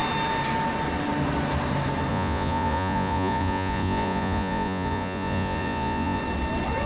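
Tram running along the street, heard from inside the car: a steady low rumble of wheels on rail under a constant high whine, with a couple of brief knocks about halfway through.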